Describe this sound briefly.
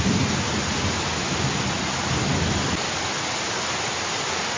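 Very heavy rain pouring steadily onto the ground, pots and plants, with a few low rumbles.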